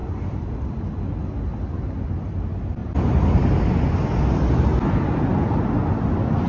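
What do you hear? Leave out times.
City street ambience: steady road traffic noise from passing cars.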